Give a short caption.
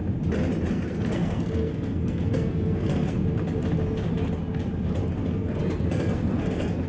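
Tram running along street track, heard from inside the car.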